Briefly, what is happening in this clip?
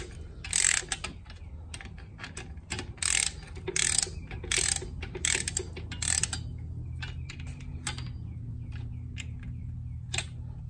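Socket ratchet clicking in quick runs as the connecting-rod cap bolts of a Yanmar 3JH3E marine diesel are run down.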